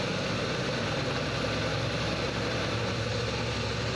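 Truck engine running steadily while driving, heard from inside the cab.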